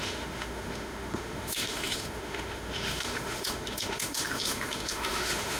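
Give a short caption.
Close-miked eating of Mexican street corn on the cob: repeated crisp bites into the kernels, with chewing and wet mouth clicks at irregular intervals.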